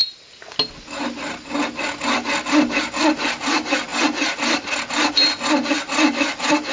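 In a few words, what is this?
hand tool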